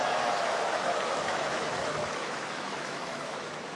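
Audience applauding, the clapping fading gradually.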